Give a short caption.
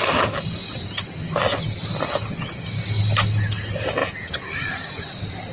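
Steady, high-pitched chorus of insects such as crickets, with scattered faint clicks and knocks over it.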